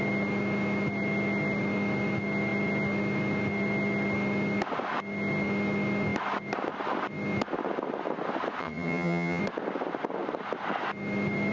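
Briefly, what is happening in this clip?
Single-engine propeller airplane's engine running as it taxis, heard inside the cockpit. A steady hum breaks off several times, with crackling in the breaks.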